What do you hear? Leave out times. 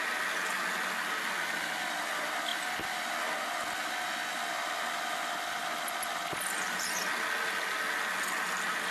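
Milling machine drilling into an aluminum block with a long twist drill: a loud, steady cutting noise with a wavering squeal.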